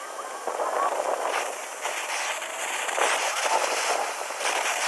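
Brazing torch flame hissing steadily as it heats a copper joint on a heat pump's reversing valve, with brazing rod being fed in.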